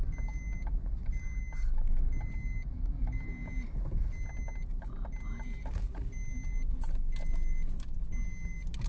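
Inside a moving car's cabin: a steady low rumble from the engine and the road. A short, faint high beep repeats about once a second.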